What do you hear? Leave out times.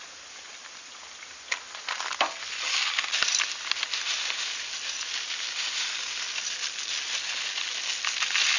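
Battered shrimp deep-frying in hot oil with a wooden spatula stirring.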